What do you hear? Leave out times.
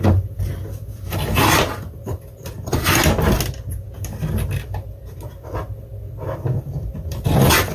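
Irregular clicks, knocks and rubbing from a hand-worked 3D-printed plastic flap linkage as the lever pushes the rod and the Fowler flap swings down and back up.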